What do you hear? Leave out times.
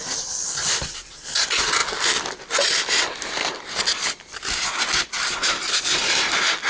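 Plastic packing wrap rustling and styrofoam packing rubbing and creaking as they are handled inside a cardboard box.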